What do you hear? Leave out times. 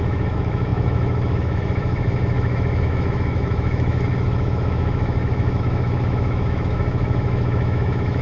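A boat's engine running steadily under way, a constant low drone with no change in speed.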